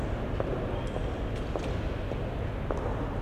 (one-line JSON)
{"title": "berlin, friedrichstr., kontorenhaus - entry hall", "date": "2010-12-23 12:40:00", "description": "a few meters away from the previous position, sides changed", "latitude": "52.51", "longitude": "13.39", "altitude": "45", "timezone": "Europe/Berlin"}